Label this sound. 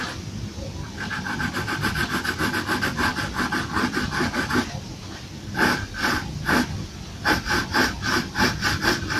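pencil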